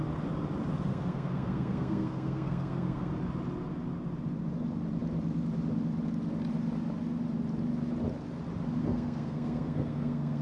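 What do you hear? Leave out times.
Twin outboard engines of center-console powerboats running at speed, a steady drone over water spray and wind.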